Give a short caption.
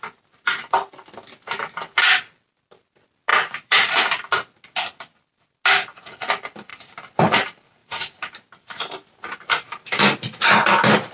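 Plastic housing parts of a Dyson Cinetic Big Ball vacuum cleaner being handled and fitted together: irregular clicks, knocks and scraping rustles of plastic on plastic.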